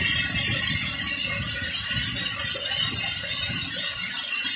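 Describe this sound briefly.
Steam and hot water blasting from the bottom blowdown valve of a small steam generator's boiler, which is being blown down to flush it clean.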